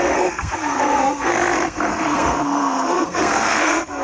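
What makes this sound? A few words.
rhinoceros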